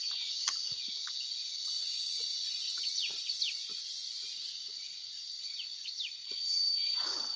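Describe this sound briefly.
Insects calling in tropical scrub.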